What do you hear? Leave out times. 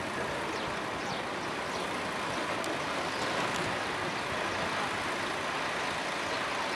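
Steady, even town traffic noise from the streets below.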